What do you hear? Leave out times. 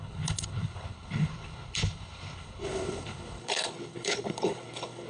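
Irregular clicks, knocks and light clatter of food and dishes being handled on a kitchen counter, with cherry tomatoes being put into a bowl beside an electric sandwich grill.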